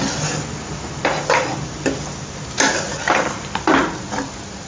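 A spatula scraping and knocking against a pan while cooked macaroni is tossed and stirred, in about seven or eight irregular strokes, the sharpest just before three seconds in and near the end.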